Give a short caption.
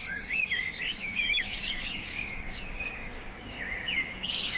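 A chorus of small birds chirping and twittering throughout, many short, overlapping calls, over a low background rumble.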